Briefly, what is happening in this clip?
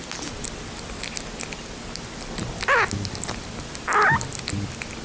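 Tabby kitten eating soft weaning food from a bowl: wet lapping and chewing clicks, broken by about eight short little vocal sounds as it eats.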